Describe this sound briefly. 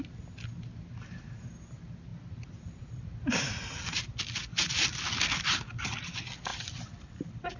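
A toddler's wordless vocalizing.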